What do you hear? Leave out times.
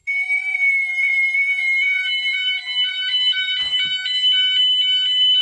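A few clicks as a fire alarm call point is operated.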